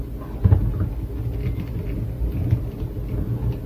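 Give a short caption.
Handling of an S.H. MonsterArts Burning Godzilla action figure: scattered small clicks and taps as fingers grip it and work its stiff joints.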